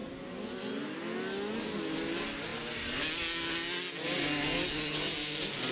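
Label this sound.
motorcycle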